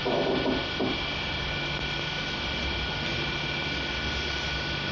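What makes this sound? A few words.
train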